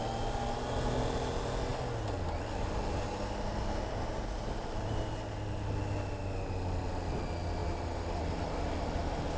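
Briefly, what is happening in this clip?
Triumph Trident 660's inline three-cylinder engine pulling away through the gears.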